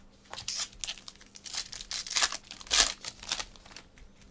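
Foil wrapper of a Panini Contenders baseball card pack being torn open and crumpled by hand, in a quick run of rips and crinkles over about three seconds, loudest about three seconds in.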